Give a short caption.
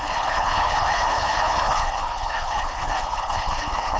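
Ghost box radio sweeping through stations.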